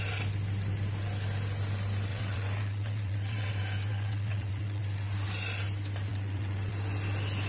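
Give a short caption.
Wood lathe running with a steady low motor hum while a turning gouge cuts the spinning wooden blank.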